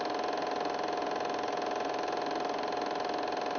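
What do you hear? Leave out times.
Film projector running, a faint steady mechanical whir and clatter.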